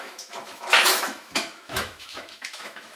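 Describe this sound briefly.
A door being worked open by hand: a string of irregular knocks, clicks and rattles from its latch and frame.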